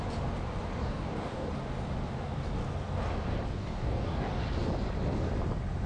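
Wind buffeting the microphone, a steady low rumbling rush.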